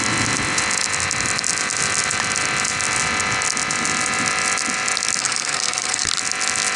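A soundscape of dense, irregular crackling clicks over a steady drone of many held tones, with one sharper click near the end.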